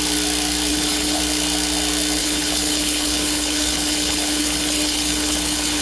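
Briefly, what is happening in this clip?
Starbucks Barista (Saeco) espresso machine's pump buzzing steadily as it drives water out through the open steam wand into a steel pitcher. This is the priming step, which pushes air out of the pump system and fills the boiler.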